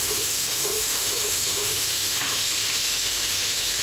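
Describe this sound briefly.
Sliced onions frying in hot red palm oil in a pot, a loud steady sizzle that starts suddenly just as the onions go in. A wooden spatula stirs them through the bubbling oil.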